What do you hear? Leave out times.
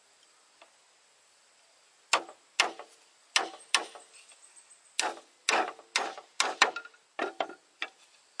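Bamboo being struck with a hand tool.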